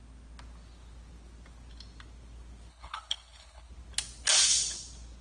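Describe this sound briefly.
SKS rifle's action being function-tested by hand after reassembly: the bolt is racked back and let snap home, giving a series of sharp metallic clacks in several separate groups.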